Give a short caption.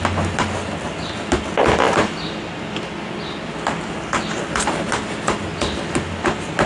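Knife blade ticking and tapping against an aluminium baking pan while a baked cassava cake is cut into strips: scattered light clicks.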